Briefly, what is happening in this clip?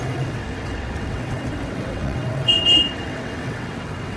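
Small metal parts of a Hero Honda 100 cc motorcycle engine's gearbox being handled and fitted by hand.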